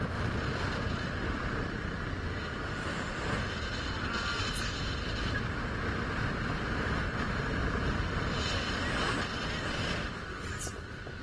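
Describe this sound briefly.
Wind rushing over the microphone of a rider's camera as the arm of a Fabbri Giant Booster thrill ride swings the gondola through the air.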